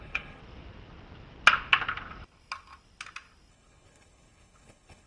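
Plastic push-in body-cladding clips being pried off the rocker panel with a trim removal tool, giving sharp plastic clicks and pops. A loud cluster of clicks comes about one and a half seconds in, then a few lighter single clicks. The steady background hiss cuts off partway through.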